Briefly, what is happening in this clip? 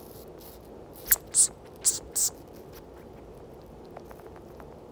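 Sugar gliders chewing apple close to the microphone: faint, soft clicking and crunching.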